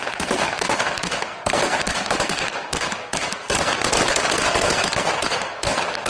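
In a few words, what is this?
gunfire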